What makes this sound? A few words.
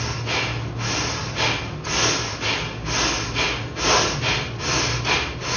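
breathing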